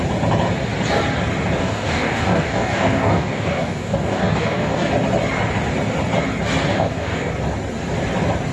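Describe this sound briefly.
Compressor recycling machine cutting open a hermetic fridge compressor.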